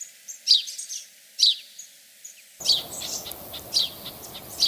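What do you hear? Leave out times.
Small songbirds chirping.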